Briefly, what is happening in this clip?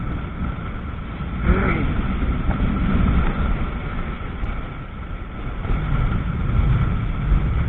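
Heavy thunderstorm rain with a low rumbling that swells and fades several times, like distant thunder rolling.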